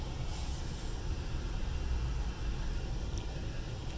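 Steady low rumble of a Ford F450's 6.7-litre Power Stroke V8 turbodiesel, heard from inside the cab as the truck moves slowly.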